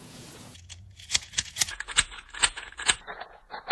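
A hand-held 3D-printed plastic scissor linkage being worked, its printed arms and pivot pins clicking and clacking. About a dozen irregular, sharp clicks begin about a second in.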